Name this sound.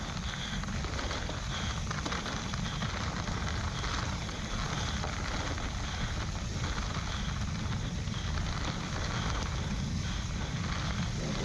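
mountain bike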